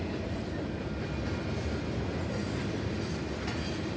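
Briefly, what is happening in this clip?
Freight cars rolling past close by: a steady rumble of steel wheels on the rails, with a thin, steady high-pitched squeal from the wheels and occasional clacks.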